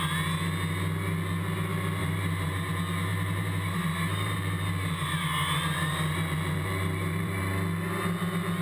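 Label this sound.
quadcopter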